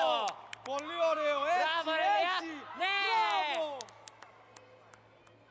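A voice in the hall shouting three long, loud calls that rise and fall in pitch, with a few sharp claps or knocks between them; the shouting ends about three and a half seconds in.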